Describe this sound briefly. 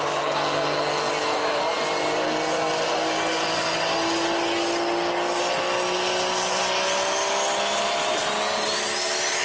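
Diesel Dodge Ram pickup engine under full load pulling a weight-transfer sled.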